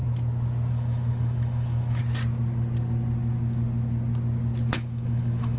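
Steady low hum of a refrigerated drink cooler, with a few light clicks and knocks as a metal can is handled off the shelf, the sharpest about four and a half seconds in.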